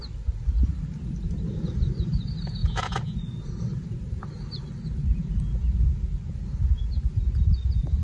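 Wind buffeting the microphone in uneven gusts, with faint, scattered high bird chirps and one short knock about two and a half seconds in.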